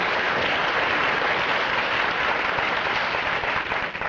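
Studio audience applauding, fading away near the end.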